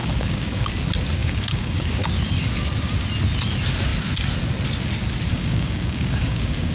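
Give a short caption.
Wood fire crackling with scattered sharp pops, over a steady faint sizzle of egg and fish frying on a hot stone slab.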